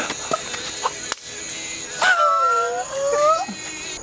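One long howl that starts high, dips and then holds level for over a second, over crickets chirping steadily. A single sharp click comes a little over a second in.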